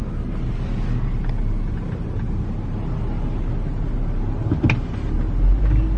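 Car engine and road rumble heard from inside the cabin, a steady low drone that grows louder about five and a half seconds in. A single short click sounds about five seconds in.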